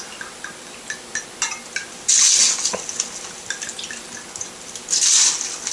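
Spiced rum poured from a bottle into a small metal jigger, with small glugs and drips, then tipped over crushed ice in a steel cocktail shaker with a short splash. This happens twice, the splashes coming about two seconds in and again near the end.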